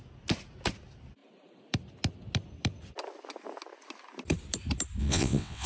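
A small wooden-handled hammer driving tent stakes into soft ground: sharp knocks in short runs, about three a second, with a quicker flurry of blows in the second half.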